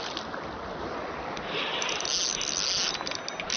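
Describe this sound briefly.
Spinning-reel drag (Okuma Helios HSX-40) buzzing as a hooked Chinook salmon pulls line off.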